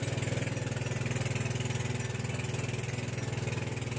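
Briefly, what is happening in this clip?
Outrigger boat's engine (bangka) running at a steady speed, giving a loud, even drone.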